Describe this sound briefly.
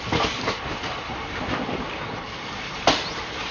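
Running noise of a moving train heard from on board: wheels clattering and knocking irregularly over rail joints above a steady rumble and rattle, with a few short, high squeals.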